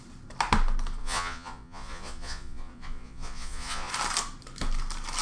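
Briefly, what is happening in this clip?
Foil trading-card packs crinkling and tearing as they are opened by hand. The rustling comes in repeated bursts, with a few sharp knocks in between.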